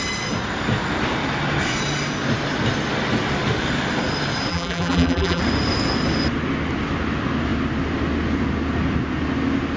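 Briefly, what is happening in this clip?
A train moving slowly through a station.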